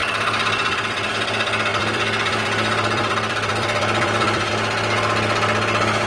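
Scroll saw running, its reciprocating blade cutting through an aluminum piston blank: a fast, steady chatter over a low motor hum.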